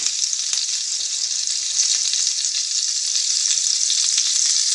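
Garlic butter sizzling as it melts in a hot non-stick frying pan: a steady high hiss with faint scattered pops.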